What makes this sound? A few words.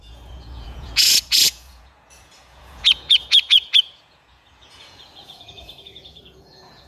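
bulbul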